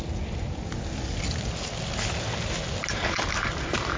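Footsteps and light scuffs on a wet concrete path, with a few sharp ticks near the end, over a steady low rumble.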